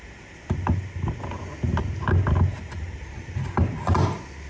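Centre differential being lowered into a Land Rover LT230 transfer case and worked into place, metal parts knocking and clunking against the case and gears. The knocks are irregular, starting about half a second in, with the two loudest near the end.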